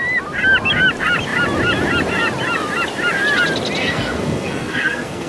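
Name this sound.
bird flock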